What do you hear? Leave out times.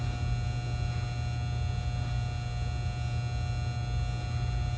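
Steady room hum: a low drone with several fixed higher tones, the background hum of a large gymnasium's building systems.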